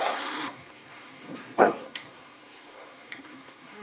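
Handling noise as a telephone handset is picked up from a wooden table: a brief rustling scrape at the start, then a sharp knock just under two seconds in and a few faint clicks.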